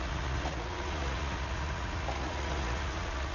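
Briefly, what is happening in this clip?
REED A30HP concrete line pump running steadily as it pumps pea-gravel concrete fed into its hopper.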